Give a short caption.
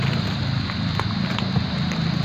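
A steady low rumble.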